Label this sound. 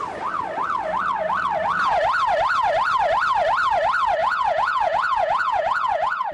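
ambulance siren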